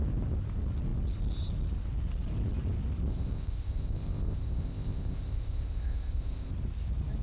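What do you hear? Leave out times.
Wind buffeting the microphone: a loud, steady low rumble that covers everything else.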